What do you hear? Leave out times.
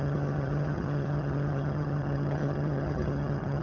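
Motorcycle engine running at a steady cruising speed during a ride, its pitch holding nearly constant.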